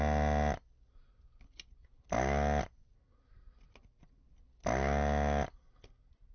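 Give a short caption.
Hakko desoldering gun's built-in vacuum pump buzzing in three bursts at a steady pitch.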